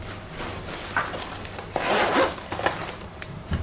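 A bag zipper being pulled open, then rustling as a hand rummages inside the bag, with a few small clicks near the end.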